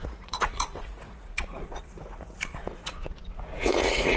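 Thin metal chopsticks clicking now and then against a ceramic bowl, then, about four seconds in, a loud slurp as malatang noodles and soup are sucked up from the bowl.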